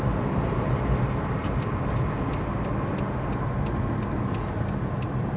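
Manifest freight train rolling past: a steady, heavy low rumble, with a run of faint sharp ticks from about one and a half seconds in.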